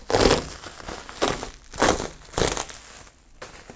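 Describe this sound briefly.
Thick plastic bubble wrap being pulled and crumpled by hand, rustling and crinkling in irregular bursts.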